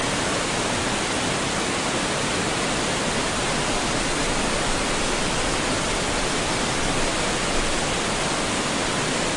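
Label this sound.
waterfall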